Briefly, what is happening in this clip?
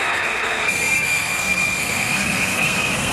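F-35B Lightning II's Pratt & Whitney F135 jet engine running on a ship's flight deck.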